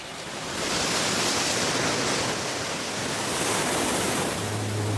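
Rough sea surf rushing and churning, swelling and easing in waves. A low steady tone comes in near the end.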